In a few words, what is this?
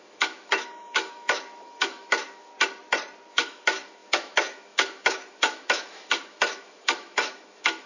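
clock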